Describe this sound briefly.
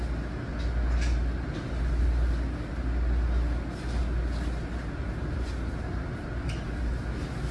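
Inside an LIRR M9 railcar: the steady low rumble of the train running, with a few sharp clicks and knocks.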